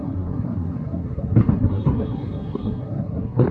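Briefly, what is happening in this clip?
Aerial fireworks shells bursting.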